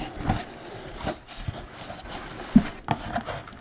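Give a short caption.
Thin plastic bag crinkling and rustling around a full-size football helmet as it is worked out of its cardboard box, with cardboard scraping and a few sharp knocks.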